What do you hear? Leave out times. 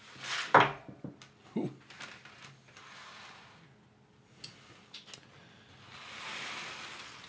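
Loose seeds and paper bags handled over a metal tray.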